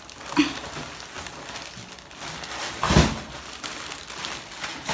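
Handling noises close to the microphone: rustling and crinkling with a few knocks, the loudest a thump a little before three seconds in.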